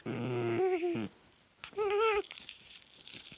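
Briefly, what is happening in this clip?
A mame-shiba (small Shiba Inu) giving a strange, drawn-out bark.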